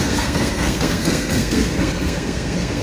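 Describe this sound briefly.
Freight train of tank cars, covered hoppers and boxcars rolling past close by: a steady, loud rumble of steel wheels on the rails.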